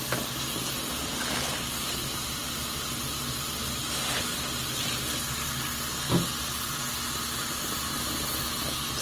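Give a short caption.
Tap water running into a sudsy sink while a soapy sponge is squeezed and wrung, the foam crackling.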